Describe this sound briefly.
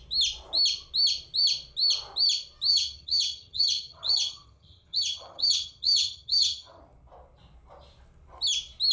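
Baby chicken chick peeping.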